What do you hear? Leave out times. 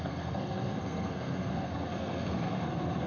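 GAM Ruilong tracked combine harvester running while cutting paddy rice.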